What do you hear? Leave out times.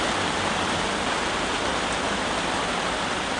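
Heavy rain pouring onto a canvas tent, heard from inside.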